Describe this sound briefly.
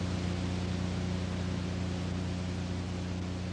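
Steady hiss with a low hum under it: the noise floor of an old analogue film or tape recording. No footfalls, gi snaps or kiai stand out.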